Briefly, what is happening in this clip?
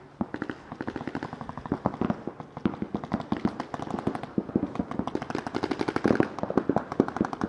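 Paintball markers firing rapid strings of shots.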